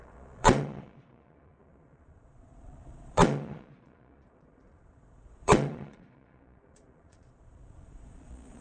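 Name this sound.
rifle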